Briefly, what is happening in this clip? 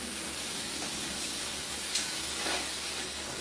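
Firework spark fountains in the craters of a model volcano hissing steadily as they spray sparks.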